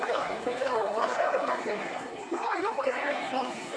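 Ringside crowd chatter: several voices talking and calling out at once, overlapping, with no single speaker standing out.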